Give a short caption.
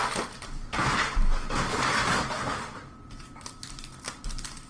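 Foil trading-card pack wrappers and a cardboard card box being torn open and handled.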